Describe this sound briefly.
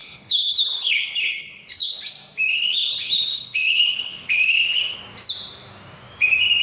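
Cucak ijo (green leafbird) singing: a varied run of clear whistled notes, many sliding down in pitch, delivered in quick phrases with short pauses between them.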